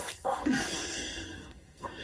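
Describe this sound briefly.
Baseball trading cards being handled in the hands: a few short clicks and taps, and brief sliding rustles as the cards shift against each other and the fingers.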